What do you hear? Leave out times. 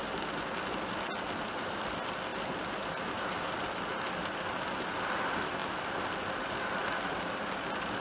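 Steady hiss of heavy rain on a moving kei box van's windshield and roof, mixed with tyre noise on the wet road, heard from inside the cabin.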